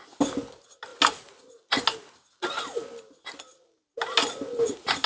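Small vintage Tecumseh engine turned over by hand at its finned flywheel: a series of short metallic clicks and scrapes, one every half second to a second, some with a faint squeak.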